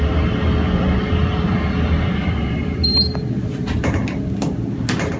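KONE KSS220 hydraulic elevator car travelling with a steady low rumble that dies away about two and a half seconds in as it comes to a stop. A short high beep follows, then several sharp clicks as the car's floor buttons are pressed.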